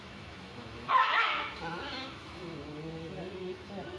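Young dog barking once, loud and short, about a second in, with a fainter bark just after. It is barking at a trainer's fist held up before its face during controlled-aggression training.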